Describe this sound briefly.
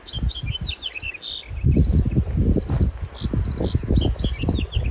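Crickets chirping in a steady, high, pulsing trill.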